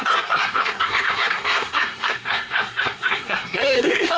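People laughing after a joke's punchline, a quick run of ha-ha pulses that ends in a swooping, drawn-out vocal sound near the end.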